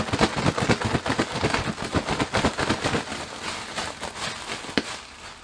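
Raw russet potato fries being shaken in a plastic bread bag to coat them in oil: rapid, irregular crinkling of the plastic and rattling of the fries. It is busiest for about three and a half seconds, then thins out with one sharper click near the end.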